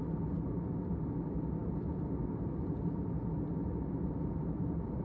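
Jet airliner cabin noise in flight: a steady deep rumble of engines and rushing air, with a faint constant hum on top.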